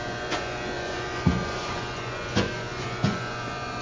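A steady electrical hum or buzz made of many fixed tones, with four faint, short knocks about a second apart.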